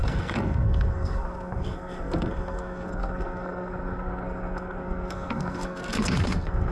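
Handling of a landing net and a freshly caught snook on a kayak: scattered knocks, clicks and rattles, with a short, louder rustling burst about six seconds in. A steady low hum runs underneath.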